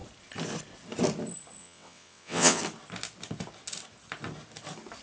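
Handling noise from a tractor magneto being turned and set down on a plastic truck bed liner: a series of knocks, clicks and scrapes, the loudest about two and a half seconds in.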